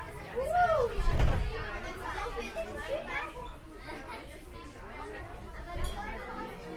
S-Bahn Station, Berlin-Buch - station ambience, school class entering station
Berlin Buch S-Bahn station, school kids entering the station. Walk from street level up to the platform and into the train.
(Sony PCM D50, DPA4060)